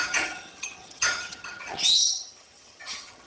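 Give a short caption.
Congo African grey parrot busy at its perch and food cup: scattered beak clicks and taps.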